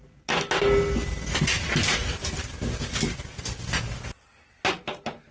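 Light hammer taps on the steel body of a manual impact driver, knocking a part back on during reassembly. In between, a stretch of clattering as metal tools are handled, and a few more quick taps near the end.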